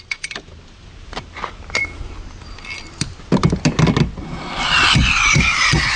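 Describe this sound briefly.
Camp gear being handled.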